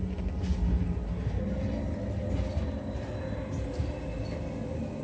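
Ghost-train dark ride car rumbling along its track, with a few clicks in the first second. A steady hum joins about one and a half seconds in.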